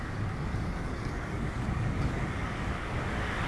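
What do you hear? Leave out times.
Steady wind rumble on the microphone of a camera moving along with a cyclist on a road.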